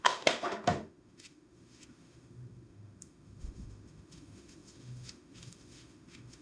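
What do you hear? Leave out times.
Hands squishing and stretching slime: a steady stream of small sticky clicks and crackles.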